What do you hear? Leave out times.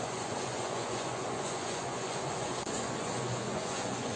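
Pot of fish and patola broth at a rolling boil.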